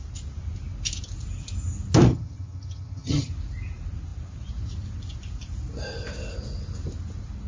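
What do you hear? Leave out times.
Small metal clicks and taps from pliers and a motorcycle rear brake master cylinder being handled as it is taken apart.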